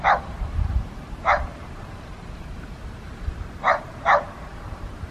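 A dog barking: about six short single barks spread through the stretch, two of them coming in quick pairs.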